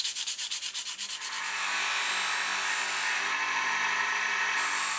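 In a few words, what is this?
hammer, buffing wheel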